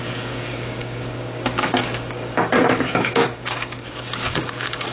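Cheap plastic over-ear headphones being picked up and handled: a few sharp clicks and knocks, most of them between about two and three and a half seconds in, with lighter ticks after, over a steady low hum.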